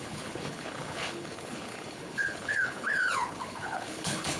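Six-week-old Shiba Inu puppy whining in a few short, high, wavering cries about halfway through, followed near the end by two sharp knocks.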